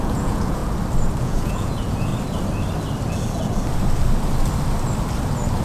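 Outdoor field ambience: a steady low rumble, with a small bird chirping a quick run of short high notes from about one to three seconds in.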